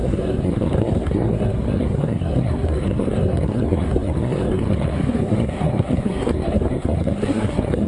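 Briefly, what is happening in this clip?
Cigarette Gladiator powerboat running at speed: a steady, loud, low engine drone blended with water rush off the hull, holding even throughout.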